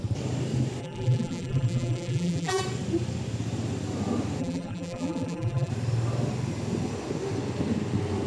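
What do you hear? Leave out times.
Steady low engine drone from a motorcycle riding slowly behind a large truck.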